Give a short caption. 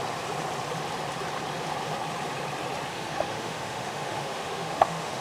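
Steady rushing water noise, with a few short sharp pops scattered through it.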